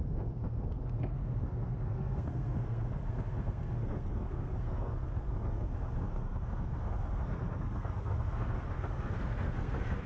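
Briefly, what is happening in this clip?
Wind buffeting the microphone of a camera on a moving bicycle.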